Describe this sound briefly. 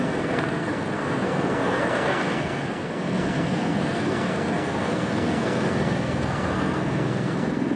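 A Marine Corps CH-53E Super Stallion heavy-lift helicopter flying low overhead, its rotor and turbine engines running loud and steady, with a rapid rotor beat.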